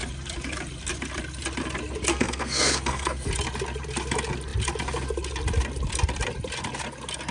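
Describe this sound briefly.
Fresh curd being churned by hand into butter and lassi with a wooden churn in a pot: a rhythmic sloshing and knocking that keeps going throughout.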